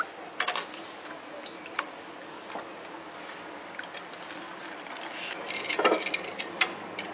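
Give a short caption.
A spoon stirring custard powder and sugar into water in a bowl, with scattered clicks and scrapes of the spoon against the bowl.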